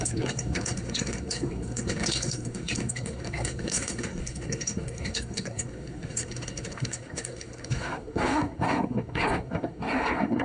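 Caravan kitchen tap running a thin, weak stream that patters and splashes into a stainless steel sink. The poor flow comes from a clogged tap aerator filter.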